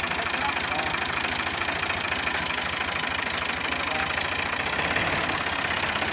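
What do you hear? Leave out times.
Flour mill (chakki) running steadily: a loud, even grinding noise with a fast low pulsing underneath.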